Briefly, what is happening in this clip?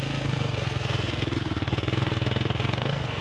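Several enduro dirt-bike engines running and revving as the motorcycles ride past one after another.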